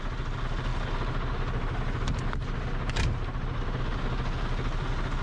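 Truck's diesel engine idling steadily with its compressor switched on, with a few short knocks and clicks near the start and around the middle.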